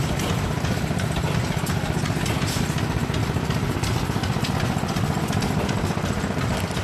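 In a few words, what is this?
gas engine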